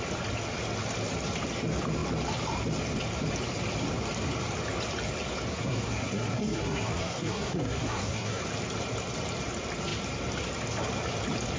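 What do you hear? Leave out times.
Water running and trickling steadily, with a few short knocks scattered through it.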